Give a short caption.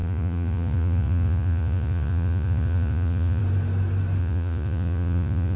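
Komatsu HD785 rigid haul truck's V12 diesel engine running close by with a steady low hum.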